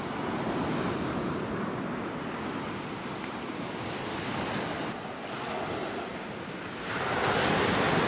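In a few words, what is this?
surf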